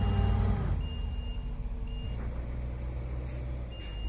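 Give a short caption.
Diesel engine of a UD Nissan concrete pump truck running low and steady.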